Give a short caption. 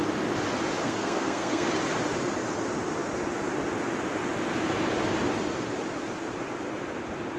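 Sea waves breaking and washing up a sandy beach.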